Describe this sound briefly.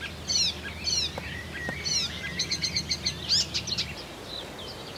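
Several small birds singing and calling, with quick chirps and repeated short falling whistled notes.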